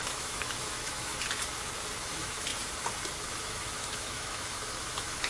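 Minced pork sizzling gently in a frying pan: a steady soft hiss with scattered small pops and crackles.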